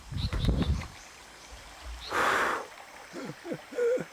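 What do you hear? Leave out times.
A man defecating.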